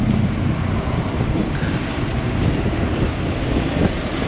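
Steady low rumbling rush of wind on the microphone and road noise while cycling along a city street among motor traffic.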